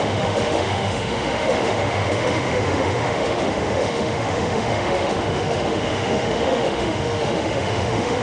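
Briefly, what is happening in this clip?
Train approaching and passing close by.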